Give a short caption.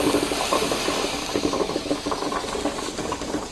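23-quart Presto pressure canner heated to about 10 psi.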